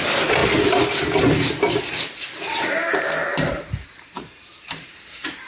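A farm animal bleating, one drawn-out call about two to four seconds in, over handling noise, followed by a few faint clicks near the end.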